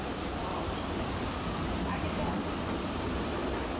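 Steady, even rumble and hiss of airport ramp and aircraft machinery at a parked airliner's open door and jet bridge, with faint voices.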